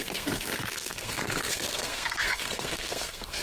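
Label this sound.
footsteps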